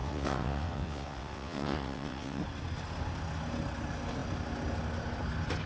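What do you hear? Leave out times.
A 2008 Ford F-250 pickup's engine idling steadily.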